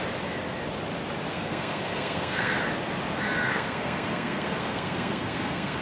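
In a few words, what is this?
ocean waves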